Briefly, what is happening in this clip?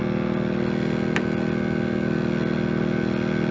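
An engine running at a steady speed, with a few sharp clicks or knocks over it.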